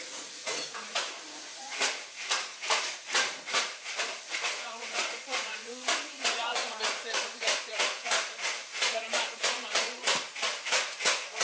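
A run of sharp, evenly spaced knocks or claps, about three a second, starting about two seconds in, with a voice sounding among them.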